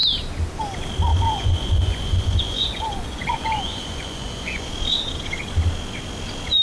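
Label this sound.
cicada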